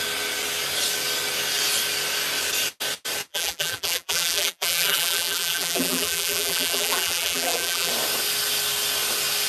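Steady rush of air and motor hum from a hose-fed pet grooming machine, with the sound cutting out briefly several times in quick succession about two and a half to four and a half seconds in.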